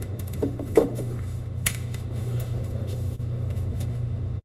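A few sharp clicks and knocks of hand tools and parts handled on the engine, over a steady low hum. The sound cuts off abruptly near the end.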